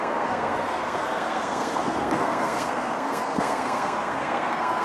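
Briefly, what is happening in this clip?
Steady road traffic noise from a busy city road.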